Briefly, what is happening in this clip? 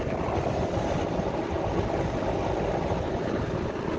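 Steady running noise of a new Carrier rooftop package air-conditioning unit.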